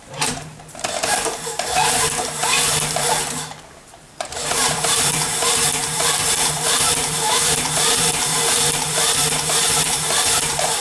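Claes open-arm industrial sewing machine stitching through a boot's leather and zipper tape, with the steady hum and quick rhythmic needle strokes of a double-stitched seam. It runs in two stretches: a short run, a brief stop about three and a half seconds in, then a longer steady run that stops near the end.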